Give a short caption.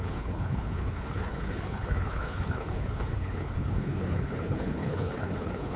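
Twin-engine jet airliner at takeoff power during its takeoff roll, a steady engine rumble heard from beside the runway.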